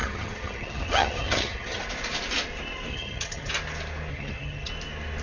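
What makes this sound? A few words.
room noises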